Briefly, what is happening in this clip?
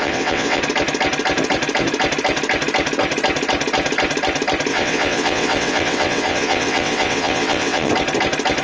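Lister CS single-cylinder diesel stationary engine running steadily with an even, regular beat.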